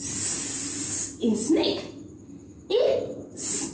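A woman's voice sounding out letters for phonics: a long hissed "sss" lasting about a second, then short vowel sounds, and another brief "s" hiss near the end.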